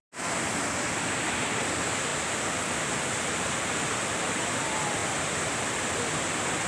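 Mountain stream rushing in white-water rapids over boulders, heard close up as a loud, steady rush of water. It follows a brief dropout under half a second in; before that the water is fainter.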